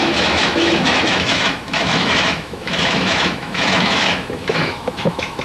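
Rhythmic machine-like whooshing, several even strokes a second, that slows to about one a second and dies away about halfway through, followed by a few light clicks and knocks.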